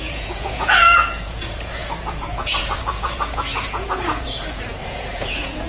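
Domestic chickens clucking: a short call about a second in, then a quick run of soft, evenly spaced clucks.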